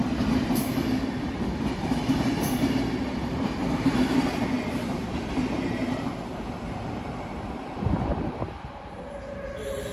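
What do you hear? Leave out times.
SBB passenger train rolling along an underground station platform, a dense steady rumble with a hum.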